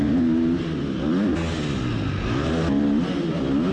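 Husqvarna FC250 four-stroke single-cylinder motocross bike revving under way, its engine pitch rising and falling several times with the throttle.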